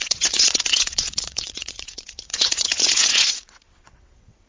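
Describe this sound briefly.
Dry crunching and crackling close to the microphone, in three bursts.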